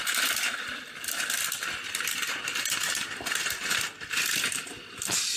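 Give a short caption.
Battery-powered toy train engines straining against each other on plastic track: a rapid, uneven clicking and rattling of their gears and wheels.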